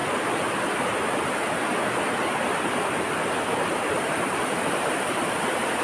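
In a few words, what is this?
floodwater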